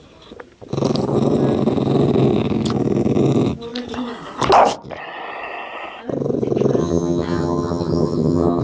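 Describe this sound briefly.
Cavalier King Charles Spaniel growling over his bone in four long, rumbling growls, the low grumbling of a dog guarding a chew from whoever comes near. There are two short, sharp, louder sounds between the growls.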